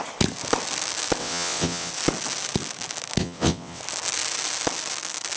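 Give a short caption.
Aerial fireworks bursting in quick, irregular succession.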